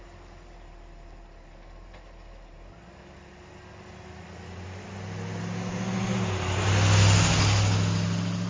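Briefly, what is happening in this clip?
Restored vintage pickup truck driving past.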